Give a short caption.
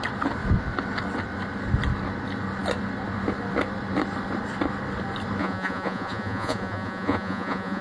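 Biting and chewing slices of cucumber close to the microphone: a string of short, irregular clicks and crunches.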